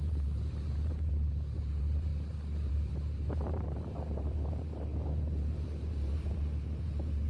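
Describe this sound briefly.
A small boat's engine running with a steady low drone, with wind buffeting the microphone and sea water rushing past.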